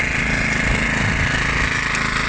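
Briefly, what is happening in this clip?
1976 Hayterette rotary lawnmower's 3.5 hp Briggs & Stratton side-valve (flathead) engine running steadily at working speed while cutting grass.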